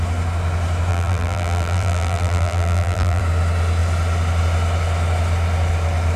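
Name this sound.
bulldozer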